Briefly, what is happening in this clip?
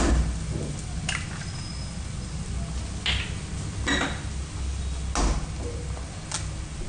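Eggs being cracked one by one on the edge of a non-stick pan.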